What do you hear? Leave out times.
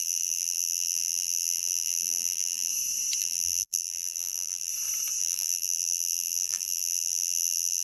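Steady, high-pitched insect chorus, several shrill tones held without a break.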